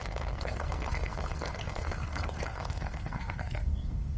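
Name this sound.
pouring liquid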